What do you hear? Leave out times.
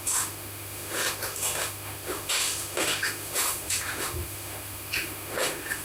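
A person chewing a mouthful of raw leafy greens with sticky rice and eggplant dip: faint, irregular wet mouth clicks and small crunches.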